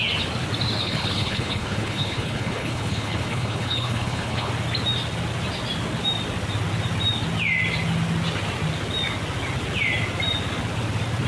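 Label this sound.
ambience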